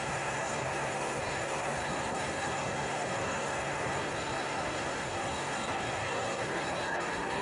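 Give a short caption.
Ford 7.3-litre V8 turbo diesel idling steadily.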